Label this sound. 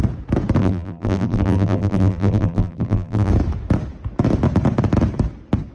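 fireworks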